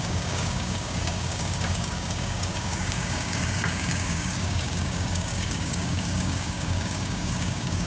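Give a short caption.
Okonomiyaki of chopped cabbage batter on pork belly slices sizzling steadily in a nonstick frying pan, with wooden chopsticks tapping and scraping now and then as the batter is pressed and shaped. A steady low hum runs underneath.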